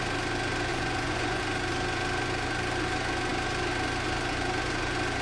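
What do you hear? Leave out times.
A small motor running steadily: an unbroken mechanical hum with several constant tones.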